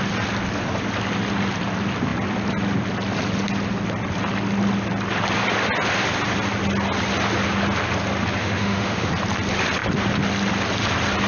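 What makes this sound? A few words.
waves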